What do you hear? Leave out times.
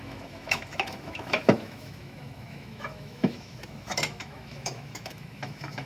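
Irregular clicks and light knocks of hands working among the wiring connectors and hoses of a Toyota 1TR-FE petrol engine.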